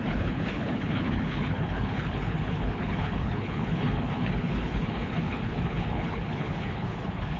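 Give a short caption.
Steady low rumble of a car driving along, heard from inside the cabin: engine and road noise.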